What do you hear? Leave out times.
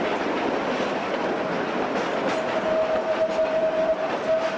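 Ride of a steam train's passenger car, heard from an open window: steady rattle and clatter of the wheels on the track.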